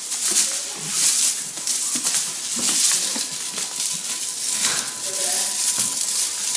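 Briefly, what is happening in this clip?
Crinkling rustle of a shiny foil tinsel wand toy as kittens bat at it and it is dragged across a tiled floor, in quick irregular scratchy bursts.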